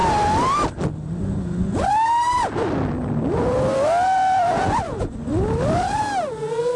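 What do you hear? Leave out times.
FPV freestyle quadcopter's XING2 2306 1755KV brushless motors and props whining, the pitch swooping up and down with the throttle.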